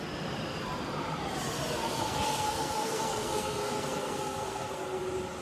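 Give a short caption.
Inside a commuter train carriage: the rumble of running on the rails under a motor whine whose pitch falls steadily as the train slows.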